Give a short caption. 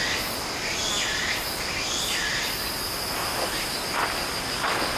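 Insects trilling steadily on one high, finely pulsing note, with scattered short chirps and ticks over the outdoor ambience.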